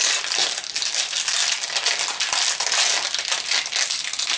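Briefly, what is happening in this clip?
Thin clear plastic packaging bag crinkling as a fishing lure is worked out of it by hand.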